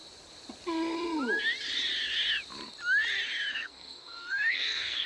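Young orangutan calling: a short falling whimper about a second in, then three high squeals, each rising and then falling. A steady high drone of insects runs underneath.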